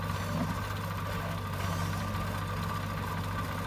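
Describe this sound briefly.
Diesel engines running steadily at an even pace: a New Holland 3030 tractor standing with its trolley and a JCB backhoe loader at work digging sand.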